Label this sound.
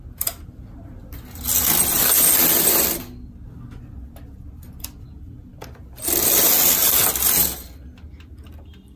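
knitting machine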